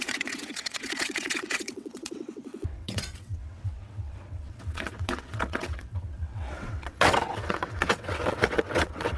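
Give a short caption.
Repeated clicks, knocks and rattles of hard plastic as a black Parkside blow-molded tool case is handled, a Parkside oscillating multi-tool is set into it and the lid is closed.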